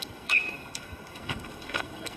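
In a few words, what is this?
baseball bat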